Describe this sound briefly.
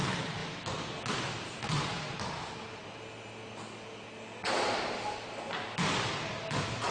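Basketball bouncing on a hardwood gym floor, about nine irregularly spaced thuds, each echoing through the large hall.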